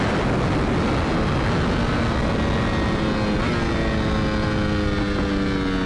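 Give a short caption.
2021 Ducati Panigale V4 SP's V4 engine on stock factory tuning, heard from the rider's seat under hard riding.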